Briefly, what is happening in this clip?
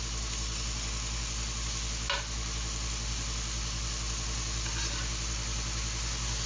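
Sliced mushrooms sizzling in butter in a hot cast iron skillet, with a spatula clacking and scraping against the pan as they are stirred.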